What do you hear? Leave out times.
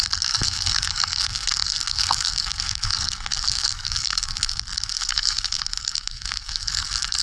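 Snow hissing and crackling under a skier's moving gear during a descent through fresh snow: a steady high hiss full of small crackles over a low rumble.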